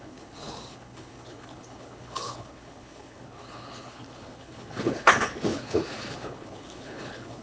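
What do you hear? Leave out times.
Scattered eating and food-handling sounds: short rustles of a paper wrapper.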